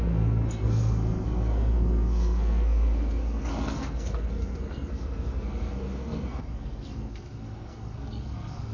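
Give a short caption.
A motor vehicle engine running nearby: a steady low rumble that slowly fades, with a few light clicks over it.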